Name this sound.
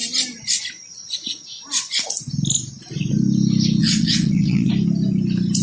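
birds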